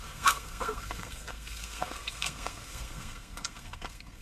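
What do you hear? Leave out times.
Eating and drink-handling noises: scattered small clicks and rustles of cups, straw and food.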